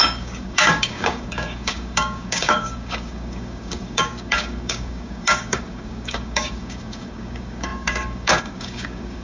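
A spoon stirring chopped conch in a nonstick saucepan, knocking and clinking irregularly against the pot, some knocks ringing briefly. Near the end a steady hiss comes in.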